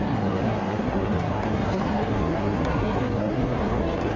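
Car ferry BLUELINE's diesel engines running hard in a steady, even rumble as the ship manoeuvres to berth, working under heavy load while its funnel pours black smoke. A few faint ticks from the camera lens's autofocus motor sound over it.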